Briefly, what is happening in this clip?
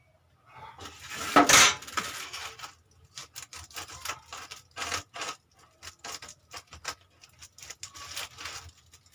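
Scissors cutting through aluminium-foil bubble heat insulation in quick, repeated snips, the foil sheet crinkling as it is cut.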